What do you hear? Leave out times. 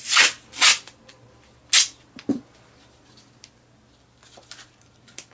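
Adhesive tape pulled off the roll and torn.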